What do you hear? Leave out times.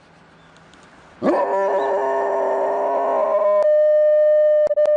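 Golden retriever howling in long held notes.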